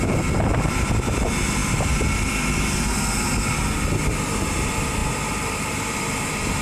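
Steady running of industrial plant machinery: a continuous mechanical noise with a few faint steady whining tones over it.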